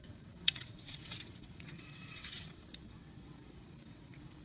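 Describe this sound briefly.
Crickets trilling steadily in a high, fast-pulsing chorus, with scattered sharp clicks and snaps.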